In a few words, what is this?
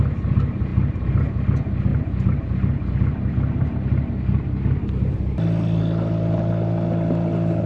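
diesel engine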